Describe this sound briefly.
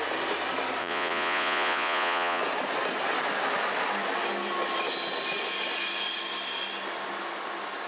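A DB class 611 diesel multiple unit pulls away and passes close by, its engine and wheel noise growing louder as it nears.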